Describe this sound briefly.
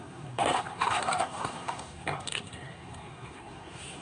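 A baby's hands rummaging through pieces of fried ghughute in a metal pan: scattered rustling and crunching, with a few sharper knocks.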